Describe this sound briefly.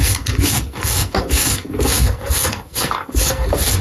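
Pink plastic dustpan and hand brush sweeping hay and droppings off a guinea pig cage floor.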